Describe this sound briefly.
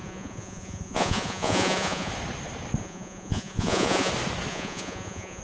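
Aerial fireworks shells bursting in a display.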